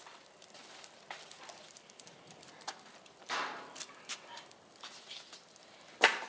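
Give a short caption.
Wood fire burning in a wood-fired oven, crackling with scattered irregular pops.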